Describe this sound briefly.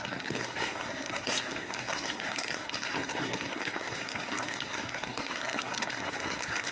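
A pot of Maggi noodles boiling over a wood fire: a steady fizzing crackle full of small ticks.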